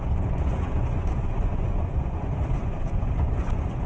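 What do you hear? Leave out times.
Steady rumble of a vehicle driving on the road, heard from inside the cabin, mostly low road and engine noise. A few short knocks break through.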